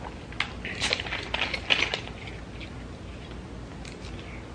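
Drinking from plastic bottles of sparkling flavoured water: a run of soft clicks and crackles of sipping and bottle handling in the first couple of seconds, then only faint room tone.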